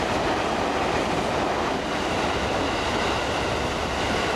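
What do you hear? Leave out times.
JR East 255 series limited-express electric train passing close by at speed: a steady rush of wheel and air noise with a few faint clicks.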